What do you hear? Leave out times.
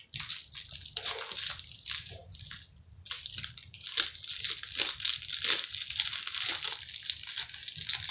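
Puppies chewing, mouthing and tugging at a plush toy while scuffling on fleece bedding: a steady rustling, chewing noise broken by many small clicks.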